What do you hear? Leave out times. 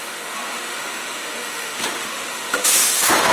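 Automatic inline overflow bottle filler running.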